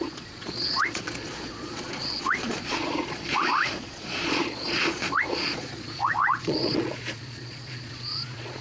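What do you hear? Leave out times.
Frogs calling at night.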